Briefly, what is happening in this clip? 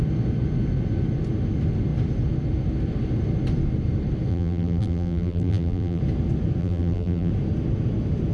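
Steady cabin rumble of a Boeing 777-300ER in flight, heard from a window seat beside the wing: the drone of its General Electric GE90 turbofans mixed with the rush of air past the fuselage.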